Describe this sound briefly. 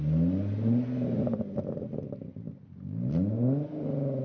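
Hyundai Genesis Coupe 3.8 V6 with a single HKS muffler, parked and free-revved.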